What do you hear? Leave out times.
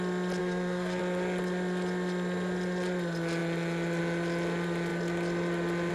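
Electric motor and pusher propeller of an EasyStar model plane droning steadily, heard from on board.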